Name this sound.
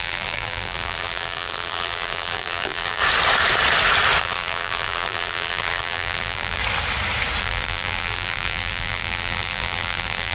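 frying food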